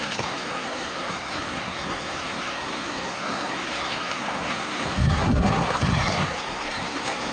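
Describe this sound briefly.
Steady rush of shallow river water running over a rocky riffle.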